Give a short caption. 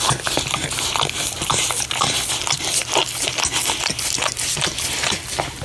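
Pembroke Welsh Corgi mother licking her newborn puppy.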